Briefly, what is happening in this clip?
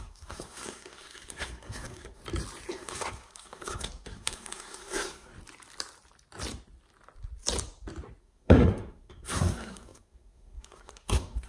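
Hands kneading, stretching and squeezing glossy slime mixed with clay and sprinkles, giving a dense run of small sticky clicks and crackles.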